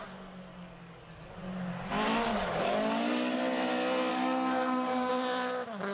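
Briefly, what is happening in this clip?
Fully tuned Toyota 2T-G 1.6-litre twin-cam inline-four on Solex carburettors, in a TE27 Corolla Levin/Trueno. The engine note fades in.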